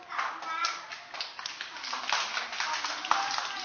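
A class of young children clapping their hands, many pairs of hands at once in a quick, irregular patter that starts about a third of a second in.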